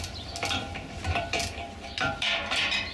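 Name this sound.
ratchet wrench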